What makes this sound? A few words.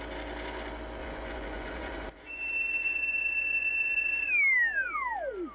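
radio receiver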